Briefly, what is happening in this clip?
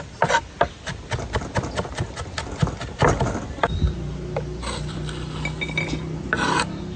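Kitchen knife on a wooden cutting board.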